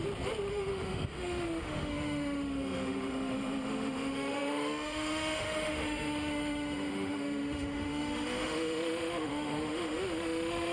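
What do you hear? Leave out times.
Onboard sound of a Stohr WF-1 sports racer's engine at racing speed, its pitch falling and rising several times as the driver brakes and accelerates around the track.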